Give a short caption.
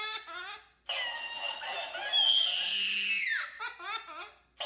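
A toddler crying and laughing by turns, while a plush talking-hamster toy repeats her sounds back in a high-pitched, sped-up voice. The toy's replies start and stop abruptly.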